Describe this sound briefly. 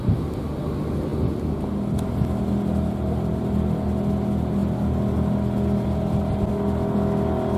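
An engine running at a steady pitch, slowly growing louder.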